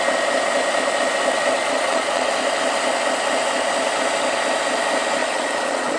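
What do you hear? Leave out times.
Radio-controlled model fire trucks running steadily with an engine-like idle and a fast rattling pulse.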